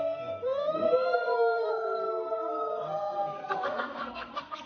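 Several men's voices shrieking in long, high-pitched held wails that slide up and down in pitch, followed about three and a half seconds in by laughter and quick hand claps.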